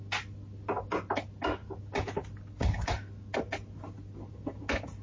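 Irregular light metallic clicks and taps of a screwdriver and screws being handled at the hard-drive mounting screws of a steel PC drive cage. There is a duller knock about two and a half seconds in.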